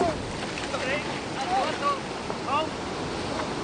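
Surf washing and breaking around the wading men, with wind buffeting the microphone and a few short calls over it.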